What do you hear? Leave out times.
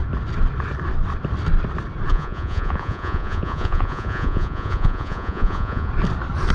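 Tractor-trailer's diesel engine running steadily, with scattered clicks and knocks over it.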